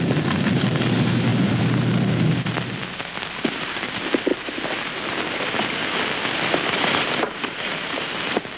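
A low steady hum for about three seconds, then crackling and rustling as a bundle of clothes is rummaged through by hand, with scattered small clicks.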